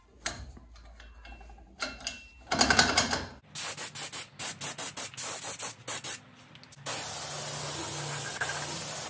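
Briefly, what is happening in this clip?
Short metallic clicks and rattles of steel parts being handled.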